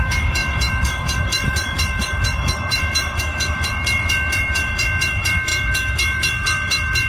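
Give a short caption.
Railroad grade-crossing bells ringing with evenly repeated strokes.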